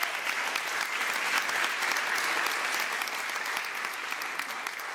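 An audience applauding, a dense steady clapping that eases off near the end.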